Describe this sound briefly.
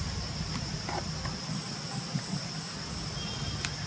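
Steady high-pitched insect drone over a low rumble.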